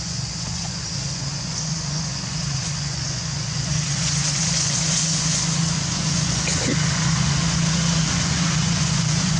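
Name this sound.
engine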